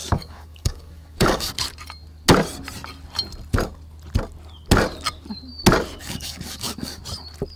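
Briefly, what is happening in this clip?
Meat cleaver chopping through beef ribs and bone on a thick wooden chopping block.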